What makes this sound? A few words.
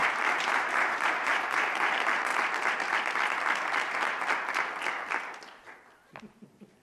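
applause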